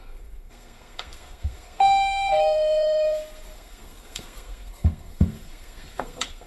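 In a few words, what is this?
doorbell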